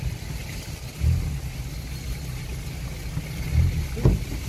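4x4's engine running at low revs, heard from inside the cabin as the vehicle crawls over rough ground. The engine swells louder with throttle twice, and there is a short knock near the end.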